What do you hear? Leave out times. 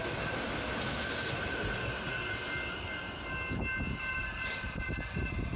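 Silverliner V electric commuter train rolling past close by with a steady running rumble.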